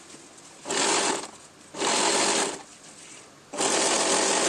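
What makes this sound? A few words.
sewing machine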